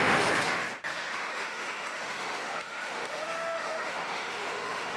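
An audience of schoolchildren applauding: clapping that is loudest for about the first second, then drops and goes on steadily.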